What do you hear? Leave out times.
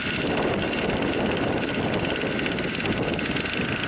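The 121.6 cc two-stroke engine of a Helipse HE 300 unmanned helicopter runs steadily on the ground as its rotors turn, giving a constant high whine. Gusts of wind rumble irregularly on the microphone.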